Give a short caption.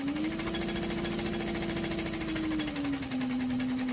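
Pink Juki industrial sewing machine stitching a long basting stitch through the backpack layers around the gusset.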